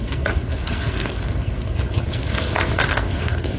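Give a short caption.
Hands crumbling a soaked red dirt shape in muddy water: gritty crunching with a few sharp cracks.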